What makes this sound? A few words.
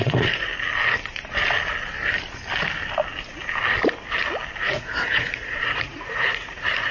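insects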